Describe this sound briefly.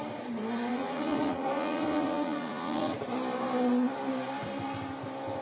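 Fiat 131 Abarth rally car's four-cylinder engine revving hard through the gears as the car approaches and passes.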